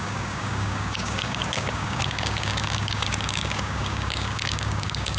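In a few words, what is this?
plastic bottle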